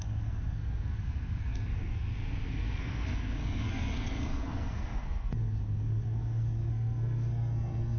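Road traffic: a car passes close by, its tyre noise swelling and fading about two and a half to four and a half seconds in, over a steady low rumble. A steady low hum sets in just after halfway.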